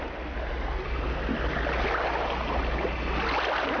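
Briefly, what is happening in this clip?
Sea waves washing onto a shore.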